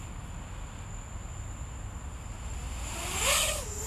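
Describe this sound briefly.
A 5-inch FPV quadcopter's brushless motors spin DAL Fold F5 5.1-inch folding props at low throttle, just before takeoff, over a steady hum and hiss.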